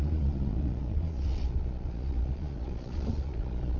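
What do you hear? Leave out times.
Vehicle driving, heard from inside the cabin: a steady low rumble of engine and tyres.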